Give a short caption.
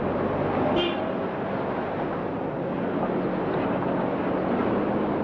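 Steady street traffic noise.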